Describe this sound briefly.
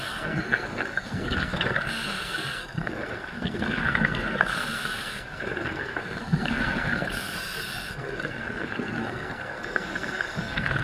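Scuba breathing heard underwater.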